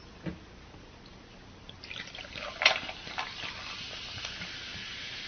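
Water poured from a bottle into a tumbler: a steady pour that starts a little past halfway and goes on, after a few light clicks and knocks.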